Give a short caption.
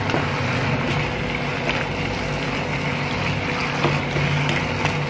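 Prawns and spice masala sizzling and frying in a pan, with scattered clicks and scrapes of a wooden spatula stirring against the pan.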